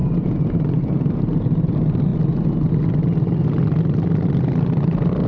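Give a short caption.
Mini bike's small single-cylinder engine running at a steady, unchanging pace, a constant drone with no revving.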